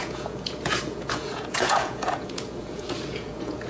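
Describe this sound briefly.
Fork and knife clicking and scraping against an aluminium foil food tray while food is cut, a scattering of short, irregular clicks over a faint steady room hum.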